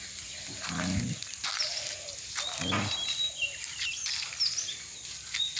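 Birds chirping now and then in the background, with rustling clicks and two short low sounds, about a half and two and a half seconds in.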